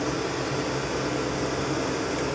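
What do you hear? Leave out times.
Diesel engines of coal-hauling dump trucks running under load on a muddy haul road: a steady drone.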